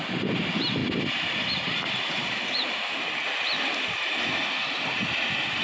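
Steam locomotive No. 761 drawing slowly into a station, a steady hiss and low running sound with a single sharp click about one and a half seconds in. Short high chirps repeat about once a second over it.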